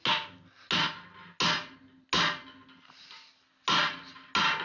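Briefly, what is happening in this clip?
Homemade steel hammer with wooden face inserts striking the anvil of a steel bench vise.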